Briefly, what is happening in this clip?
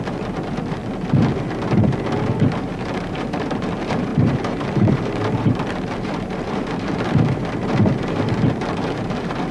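Steady hiss of rain falling.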